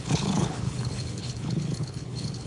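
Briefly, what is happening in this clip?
Tabby cat purring, a low continuous purr that swells and fades several times.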